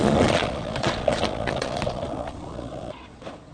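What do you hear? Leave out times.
Skateboard wheels rolling over street asphalt with a steady rough rumble. Sharp clacks come several times as the board pops and lands.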